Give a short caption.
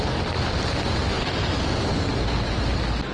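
Steady hiss of rain with wind buffeting the microphone in a low, gusty rumble.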